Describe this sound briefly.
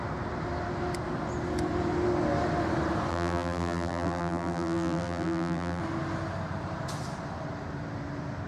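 Road traffic over a steady rushing background, with vehicles passing.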